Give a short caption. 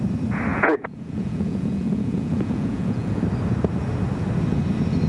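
Space Shuttle Discovery in ascent: a steady, deep rumble from its two solid rocket boosters and three main engines as the main engines throttle back up.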